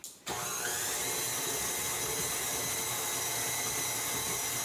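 Electric stand mixer switched on, its motor running steadily as the paddle beats cream cheese and cheesecake seasoning in the steel bowl. It starts about half a second in, just after a short knock.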